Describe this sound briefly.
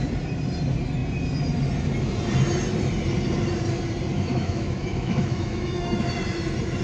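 Double-stack container freight train cars rolling steadily past, heard from inside a car, with occasional clicks of the wheels over the rail joints.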